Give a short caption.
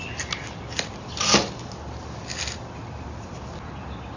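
Outdoor ambience: a steady low hum with small birds chirping now and then.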